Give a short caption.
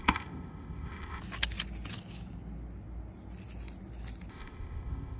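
Hands handling a packaged pajama set: irregular rustling and scraping of paper hang tags, cardstock and fabric.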